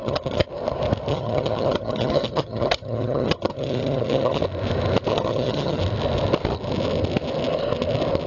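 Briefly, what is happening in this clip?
Skateboard wheels rolling on concrete, picked up through a camera mounted on the underside of the deck. A steady rolling rumble runs throughout, broken by frequent sharp clacks as the wheels cross seams and cracks in the pavement.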